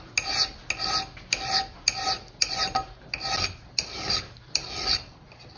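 Small hand file rasping back and forth across the steel edge of a Collens double-bit axe, about two strokes a second, each stroke with a slight ring. The bit is being sharpened and a small nick in the edge filed out.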